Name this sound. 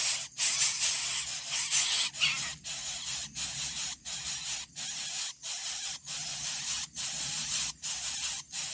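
nestling bird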